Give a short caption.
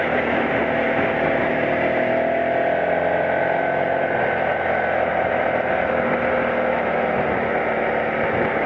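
BMW F700GS parallel-twin engine running under way, its pitch slowly rising and falling with the throttle through the bends, under steady wind noise on the microphone.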